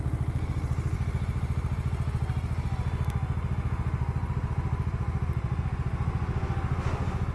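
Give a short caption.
Bajaj Dominar's single-cylinder engine idling steadily while the motorcycle is stopped.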